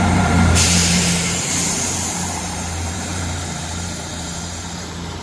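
Class 159 diesel multiple unit's Cummins diesel engines running as the train pulls away, a steady low hum that fades as it draws off. A hiss comes in sharply about a second in and carries on under it.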